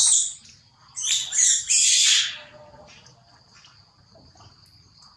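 Baby long-tailed macaque screaming in shrill bursts: one call lasting about a second, then a quick cluster of three more about a second in. A steady insect drone runs faintly beneath.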